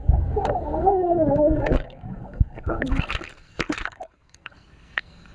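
Action-camera microphone plunging into pool water: about two seconds of muffled underwater rumble with a wavering, held voice-like tone, then splashing and water dripping as it breaks back through the surface.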